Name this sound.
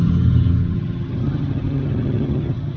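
car engine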